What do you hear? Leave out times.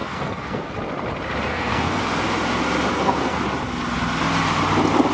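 Ford F-250 diesel pickup's engine revving as the truck drives through mud and standing water, with mud and water splashing under the wheels.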